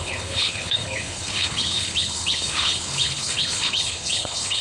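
A bird calling outdoors in a quick, regular series of short chirps, about three a second, with one sharp click about half a second in.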